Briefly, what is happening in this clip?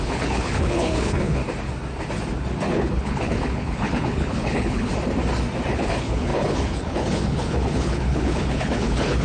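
Passenger train running, heard from inside the carriage: a steady rumble with the wheels clacking over the rail joints.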